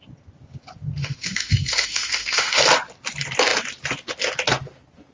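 Wrapper of an Upper Deck SP Authentic hockey card pack being torn open and crinkled by hand: a crackling rustle starting about half a second in and lasting nearly four seconds, with a short break in the middle.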